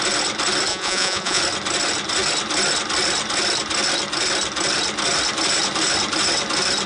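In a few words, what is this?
stitching machine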